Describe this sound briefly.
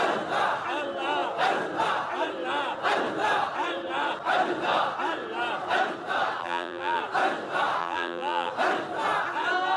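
A large congregation of men chanting zikr together, many voices in loud, rhythmic repeated calls with a steady pulse.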